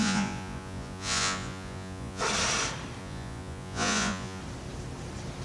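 Someone blowing at a candle flame to put it out: four short breathy puffs about a second apart, the third the longest. It takes several blows because the oxygen-fed flame was burning so hot.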